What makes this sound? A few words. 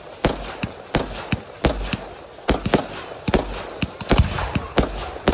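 fireworks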